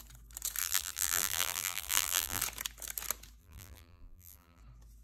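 Plastic Magic: The Gathering booster-pack wrapper crinkling loudly as it is torn open, starting about half a second in and dying down a little past halfway, followed by a few faint rustles.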